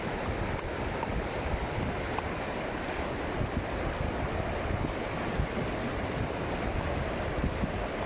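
Steady rush and gurgle of the shallow Swat River running over stones and cobbles in riffles. It cuts off suddenly near the end.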